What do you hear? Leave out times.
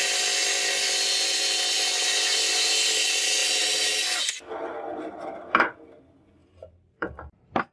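Benchtop band saw running and cutting through a block of wood: a steady motor whine with rough cutting noise.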